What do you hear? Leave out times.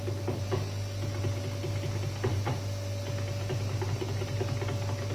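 Tap dancer's shoes striking a hard stage floor in an unaccompanied solo.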